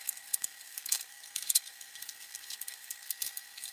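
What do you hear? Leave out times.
Scattered clicks and clanks of hand tools working on a garden tractor, over a faint steady whine.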